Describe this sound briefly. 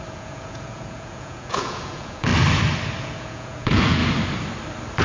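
Basketball bouncing on a hardwood gym floor.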